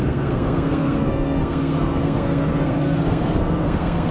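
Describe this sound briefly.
Speedboat engine running steadily at speed, with water rushing and splashing along the hull.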